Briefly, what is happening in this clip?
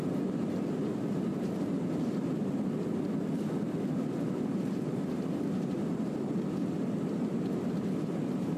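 Airbus A320 engines and airframe heard from inside the cabin during the takeoff roll: a loud, steady rumble as the jet runs down the runway.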